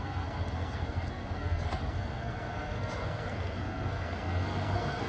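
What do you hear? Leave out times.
Heavy rescue fire truck's diesel engine running steadily.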